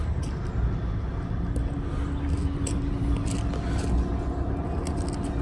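Footsteps on gravel, irregular small crunches over a steady low rumble, with a faint steady hum through the middle.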